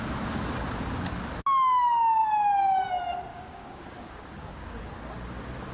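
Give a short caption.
Street traffic noise with a vehicle engine running.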